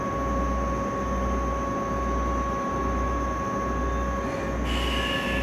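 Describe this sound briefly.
Standing trains giving a steady hum of several held tones.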